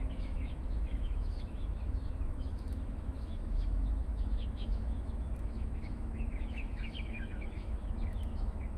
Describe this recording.
Birdsong, in the Temple Square, The weather is very hot, Binaural recordings